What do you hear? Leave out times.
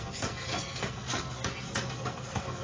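Forged steel pickaxe heads clanking against each other as they are picked up and set down on a pile, over a steady low machinery hum.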